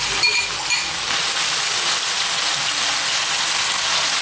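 Sauce-coated octopus sizzling in hot oil in a pan as it starts to stir-fry over high heat, a steady hiss that sets in about a second in, after a single metal clink.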